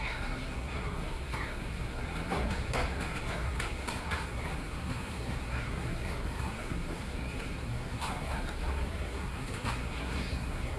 Miaoqian Rd., Qijin Dist. - walking on the Road
Hot weather, Many tourists, Various shops voices, Traffic Sound
Kaohsiung City, Taiwan, May 2014